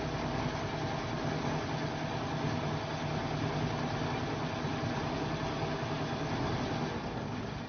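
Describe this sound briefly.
Multi-needle embroidery machine stitching at a steady pace, sewing a bow-shaped applique outline through vinyl.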